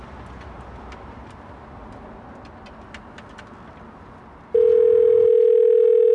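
Telephone ringback tone heard on an outgoing call: one steady, loud ring about two seconds long, starting about four and a half seconds in. Before it there is a low background hiss with a few faint clicks.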